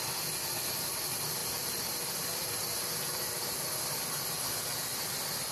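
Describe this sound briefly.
Sawmill band saw running and cutting through timber planks: a loud, steady hiss and whine.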